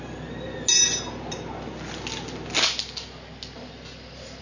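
Handling noise from a boxed brake rotor in plastic wrap: sharp crackles and clicks, the loudest about a second in and a smaller one near three seconds.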